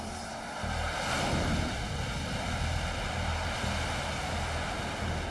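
Jet engine noise of a carrier aircraft at night, a loud steady rush over a low rumble that swells about a second in as the jet passes close.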